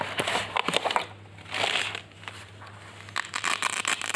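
Cardboard clamp-meter box and its fabric carrying case being handled and opened: rustling, scraping and small knocks in two clusters, with a steady low hum underneath.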